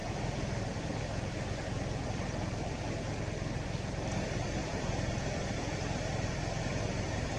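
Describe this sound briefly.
An engine idling steadily: a constant low hum under a hiss.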